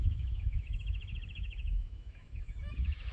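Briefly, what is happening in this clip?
Several bush birds calling: scattered chirps, short whistles and a few rapid trills, some calls repeated in quick runs, over a low fluctuating rumble.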